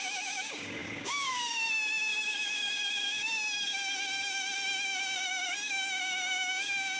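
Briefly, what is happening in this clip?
Die grinder with a ball-shaped grinding stone buffing the rubber sidewall of a tubeless tyre around a cut, preparing it for a repair. It gives a steady high whine that dips slightly each time it is pressed into the rubber.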